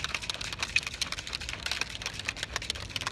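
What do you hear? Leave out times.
Plastic shaker bottle shaken hard to mix pre-workout powder into water: fast, continuous rattling and sloshing.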